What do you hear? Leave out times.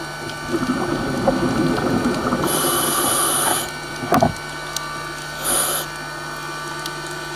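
A scuba diver breathing through a regulator underwater.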